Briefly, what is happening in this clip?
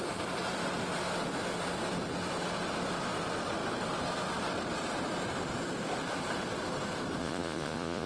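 Steady drone of a dredging barge's excavator diesel engine running while it works its arm, with no sudden knocks or changes.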